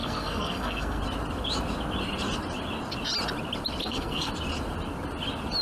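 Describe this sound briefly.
Small wild finches, Eurasian siskins and goldfinches, giving short high chirping calls scattered throughout, many of them quick falling notes, over a faint steady hiss.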